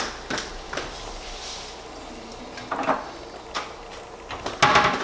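Kitchen cupboard door opening and closing, with scattered knocks and clicks as a jar of honey is taken out; the louder knocks come about three seconds in and near the end.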